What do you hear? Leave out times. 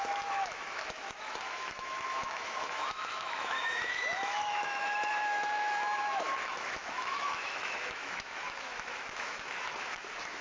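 Audience applauding steadily after a concert, with several long cheers and whoops rising above the clapping.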